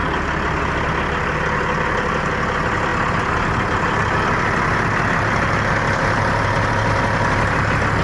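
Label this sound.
truck engine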